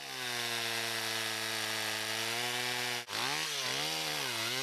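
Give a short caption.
Two-stroke chainsaw running at high revs, its pitch sinking and climbing again and again as it loads up and frees in the cut of dead pine.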